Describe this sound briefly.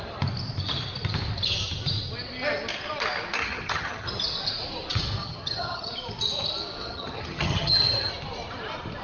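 Basketball dribbling and bouncing on a hardwood gym floor, with players' and spectators' shouts echoing in the large hall.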